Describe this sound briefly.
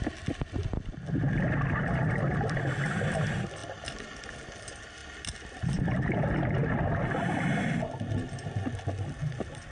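Scuba diver breathing through a regulator underwater.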